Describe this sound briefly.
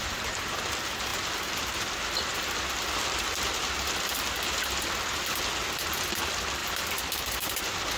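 Steady rain falling.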